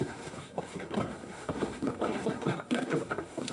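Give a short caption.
Small metal cat-food cans knocking and clinking against each other and against a plastic storage bin as they are stacked in, in irregular sharp knocks.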